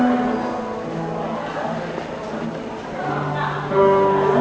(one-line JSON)
{"title": "Taipei, Near ZhongShan Station, Subway guitarist", "date": "2009-07-11 09:04:00", "latitude": "25.05", "longitude": "121.52", "altitude": "11", "timezone": "Asia/Taipei"}